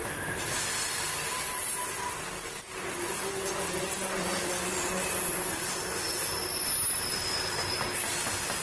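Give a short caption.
CSX freight train of open-top hopper cars rolling past, its steel wheels squealing against the rails on the curved track over a steady rumble.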